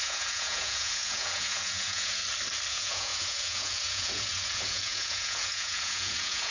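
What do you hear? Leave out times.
Cauliflower florets sizzling in hot oil in a nonstick pan while being stirred with a silicone spatula, a steady hiss with occasional soft knocks and scrapes of the spatula against the pan.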